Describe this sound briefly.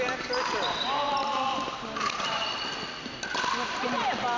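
Pickleball rally: repeated sharp pops of paddles striking the plastic ball and the ball bouncing on a hardwood floor in a large gym, over a steady background of people's voices.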